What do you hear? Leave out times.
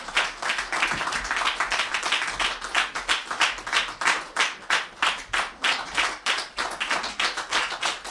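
Theatre audience applauding at the curtain call.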